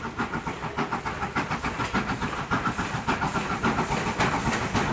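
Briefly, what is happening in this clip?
Steam locomotive 63601, a Great Central Robinson 8K (LNER O4) 2-8-0 freight engine, working a freight train towards and past, its chuffing exhaust beats growing steadily louder as it nears.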